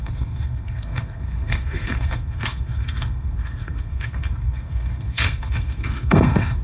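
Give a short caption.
Small clear plastic bags of knitting machine accessories being handled and opened: scattered light rustles and clicks.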